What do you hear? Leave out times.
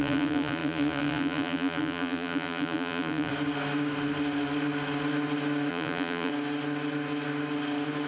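Multirotor tricopter's brushless motors and propellers running in flight, a steady, constant-pitch whirring buzz.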